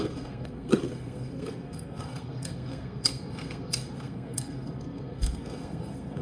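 A person chewing food close to the microphone: scattered short clicks and mouth smacks, the two loudest about half a second and just over half a second in, over a steady low room hum.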